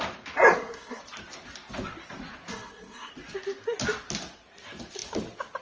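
Husky-type dog whining and yipping in short bursts as it jumps and snaps at a dangled rubber toy. The loudest yelp comes about half a second in, and there are sharp clicks around three and a half seconds in.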